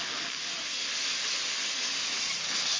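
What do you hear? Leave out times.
Off-road race motorcycle engines running and revving on a dirt trail, with a dense steady rushing noise.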